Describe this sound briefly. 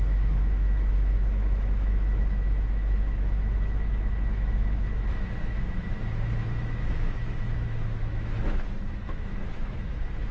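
A Mercedes-Benz city bus driving, heard from the driver's cab: a low engine drone that rises and falls as the bus speeds up and slows. A thin steady high tone runs under it, with a few short knocks and rattles.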